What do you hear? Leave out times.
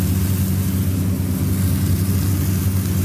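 A steady low mechanical hum runs throughout.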